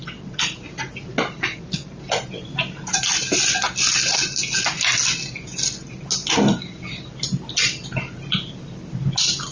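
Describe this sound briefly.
A person chewing with many small wet mouth clicks and smacks.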